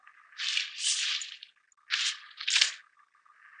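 Nylon fabric of a folded Wolfwise pop-up changing tent rustling and swishing in a few short bursts as the tent is lowered and laid flat on the ground.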